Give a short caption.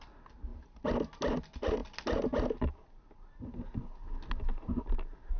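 Footsteps on gravel and packed dirt.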